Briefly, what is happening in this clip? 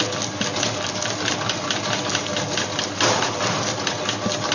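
Commercial spiral dough mixer running steadily, its motor humming while the spiral hook kneads a large batch of bread dough in the steel bowl, with a fast, even rhythmic clatter.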